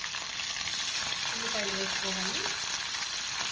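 Green chillies and tempering seeds frying in hot oil in a kadai, a loud steady sizzle; sliced onions are in the pan by the end.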